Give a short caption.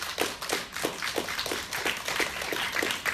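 Audience applauding.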